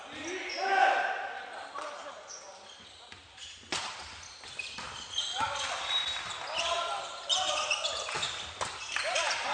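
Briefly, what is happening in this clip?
Volleyball being played in a large hall: sharp ball strikes from serves, passes and spikes ring through the hall, mixed with players' shouted calls.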